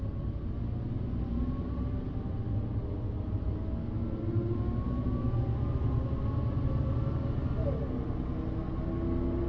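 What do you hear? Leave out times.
Inside a 1992 Mercedes-Benz O405 bus under way: the OM447h six-cylinder diesel rumbles, and the drivetrain whine from the ZF 5HP500 automatic gearbox and rear axle rises in pitch as the bus accelerates.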